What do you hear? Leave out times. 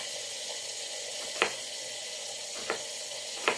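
Bacon sizzling steadily in a lidded cast-iron skillet, with a knife chopping onion on a cutting board.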